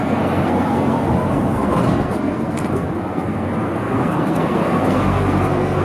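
Street traffic noise: a motor vehicle's engine running steadily, with a low hum that grows a little stronger near the end.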